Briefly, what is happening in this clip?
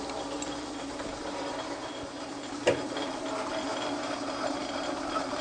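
Metal lathe running steadily while a twist drill in the tailstock chuck bores into the spinning metal workpiece.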